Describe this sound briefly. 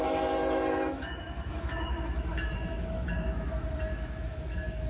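Horn of a CSX GE ES44AH diesel locomotive sounding for a grade crossing: a short blast.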